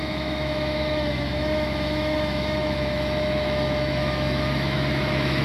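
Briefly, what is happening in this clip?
Caterpillar M315D wheeled excavator's diesel engine running under load while digging sand, with a steady whine over the hum.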